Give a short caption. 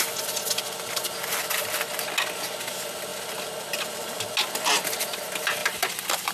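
Scattered knocks and clicks.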